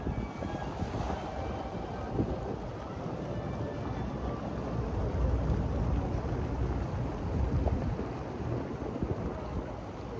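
Rows of fountain jets splashing into a shallow stone basin: a steady rush of falling water, with people talking and street traffic behind it. Wind buffets the microphone with a low rumble midway through.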